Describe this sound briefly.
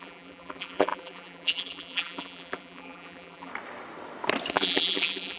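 Tennis rally on an indoor hard court.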